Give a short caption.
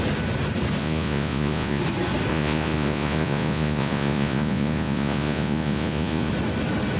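Freight cars of a mixed manifest train (covered hoppers, tank cars, boxcars) rolling past at close range, a steady rumble and rattle of steel wheels on the rails that holds level throughout.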